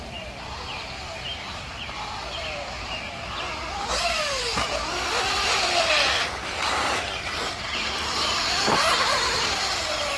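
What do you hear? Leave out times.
Team Associated B5M electric RC buggy lapping a dirt track. Its electric motor whines, rising and falling in pitch over and over as the buggy accelerates and brakes.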